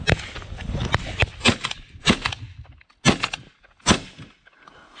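A string of shotgun shots at flushing pheasants: several sharp reports over about four seconds, some close and loud and some fainter, with a quiet stretch near the end.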